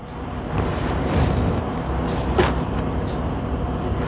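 Steel ladle stirring cooked quinoa and moong dal pongal in a cast-iron kadai: a low, steady rustle with one brief tap about two and a half seconds in.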